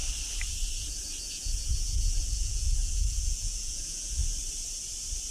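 Outdoor ambience: a steady high chirring of insects, with a faint pulsing a little past half a second in, over low uneven wind rumble on the microphone.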